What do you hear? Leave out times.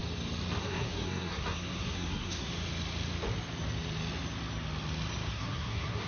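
Diesel engines of a Caterpillar excavator and a semi-tractor dump truck running together: a steady low drone whose pitch rises and falls as the machines work.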